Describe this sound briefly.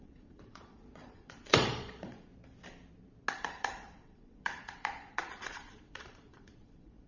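Hard plastic toy kitchen pieces clicking and knocking in short scattered taps as they are picked up and set down.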